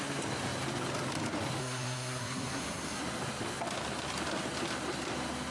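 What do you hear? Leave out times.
Heil 5000 rear-loading garbage truck running, with the clatter and knocks of trash carts being banged and emptied into its hopper.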